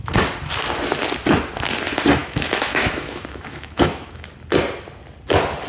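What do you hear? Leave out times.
Hands squeezing and kneading thick pink slime with small beads mixed through it, giving bursts of crackly, squelching crunching with sharp pops, in rounds separated by short lulls.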